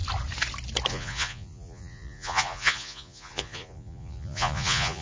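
Hands splashing and sloshing in shallow muddy water while feeling through the silt for freshwater mussels, with a few sharp clicks and knocks scattered through.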